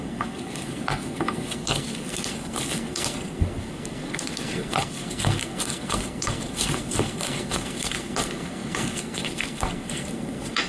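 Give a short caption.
Wooden chopsticks stirring cut vegetables into a chijimi (Korean pancake) batter in a stainless steel bowl, clicking and knocking against the metal at an irregular pace.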